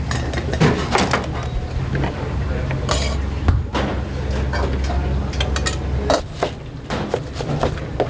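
Restaurant kitchen clatter: dishes and utensils knocking and clinking in scattered sharp strikes, the sharpest about three and a half seconds in, over a steady low hum.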